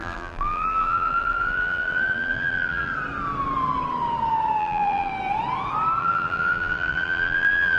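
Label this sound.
siren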